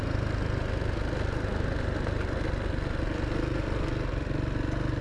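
KTM 690 Enduro's single-cylinder engine running steadily under way on a dirt road, heard from the bike-mounted camera.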